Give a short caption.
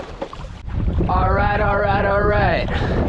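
Wind buffeting the microphone over the splash and slosh of water around a stand-up paddle board and its paddle.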